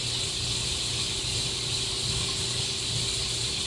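Steady room noise: a low hum with an even hiss over it and no distinct event, during a pause in speech.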